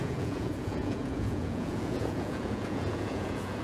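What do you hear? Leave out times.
CSX double-stack intermodal freight train passing close by: steady, loud noise of the well cars' wheels rolling on the rails.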